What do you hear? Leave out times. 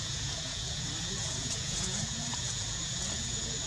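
A steady, high-pitched insect drone that holds the same pitch throughout, over a low background rumble.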